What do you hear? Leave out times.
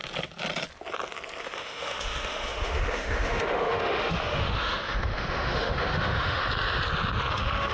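Onewheel Pint electric board rolling along a dirt trail.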